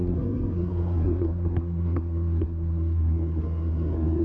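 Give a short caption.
Exhaust and engine of a 2005 Mini Cooper S R53, its supercharged 1.6-litre four-cylinder fitted with an Alta cat-back exhaust, Alta intake and Alta 17% supercharger pulley, heard from beside the tailpipe while driving.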